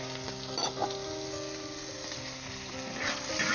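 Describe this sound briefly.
Sliced garlic and shallots sizzling in hot oil in a large iron wok while a metal spatula stirs them.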